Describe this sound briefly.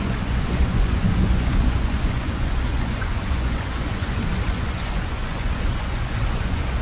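Heavy rain pouring steadily, with low rumbles swelling and fading several times.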